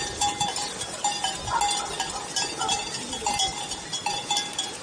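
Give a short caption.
Sheep bells on a grazing flock clinking and ringing unevenly, one mid-pitched bell note sounding again and again among the clinks.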